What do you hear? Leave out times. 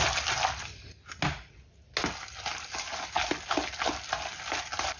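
A spoon stirring and scraping through a moist grated-turnip and egg mixture in a plastic bowl: a run of short irregular scrapes and squelches with a few brief pauses.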